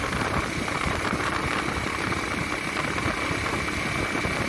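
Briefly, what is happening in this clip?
Yamaha motorcycle engine running steadily at road speed, mixed with wind noise from riding.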